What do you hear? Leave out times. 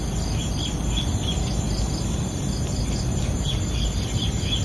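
Outdoor insect chorus: a steady, high, rapidly pulsing chirring that goes on without a break, over a low background hum of ambient noise.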